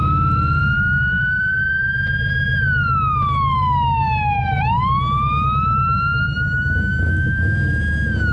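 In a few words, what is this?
siren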